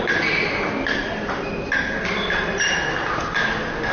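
Table tennis rally: the celluloid-type ball clicking off the paddles and the Donic table in quick alternation, about one to two hits a second, each with a short bright ring.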